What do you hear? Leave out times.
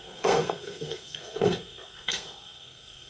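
Three sharp clicks and taps.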